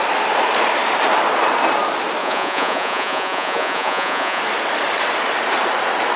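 Steady city road traffic: the mixed engine and tyre noise of passing cars, buses and trucks, with a few faint ticks.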